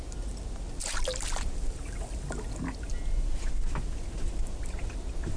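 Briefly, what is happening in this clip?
Low rumble of wind and water around a small open boat drifting on a choppy sea.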